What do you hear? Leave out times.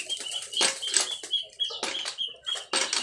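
Water splashing and pattering onto a bicycle's frame and wheel as it is washed, poured from a dipper and rubbed by hand, in irregular bursts. A steady high-pitched trill sounds behind it.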